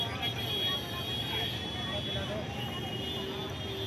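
Busy street noise: many people talking at once over traffic rumble, with a steady high whine throughout.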